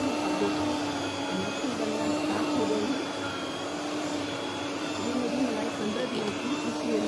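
Electric hand mixer (Skyline) running with a steady hum, its beaters churning milk cream in a steel bowl into butter.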